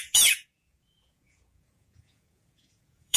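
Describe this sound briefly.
Orange-headed thrush (anis merah) singing in four bursts of rapid, sharp notes, each burst ending in a run of notes that steps down in pitch, with short pauses between the bursts.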